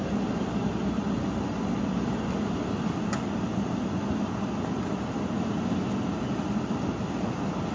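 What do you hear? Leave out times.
Steady roar of gas burners firing under large woks of hot frying oil.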